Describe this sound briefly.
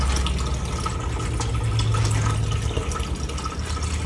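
Water trickling and dripping steadily in a turtle tank over a low hum, with scattered light clicks as a plastic pellet container is opened and handled.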